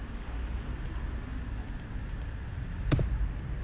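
Computer keyboard and mouse clicks: a few light key taps, then one sharp, louder click about three seconds in.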